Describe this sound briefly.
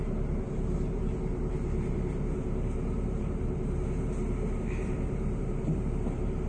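NefAZ 5299 city bus heard from inside the cabin, idling at a standstill with a steady hum.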